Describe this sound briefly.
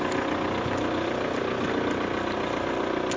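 Street traffic noise: a motor vehicle's engine running steadily close by, with faint scattered ticks.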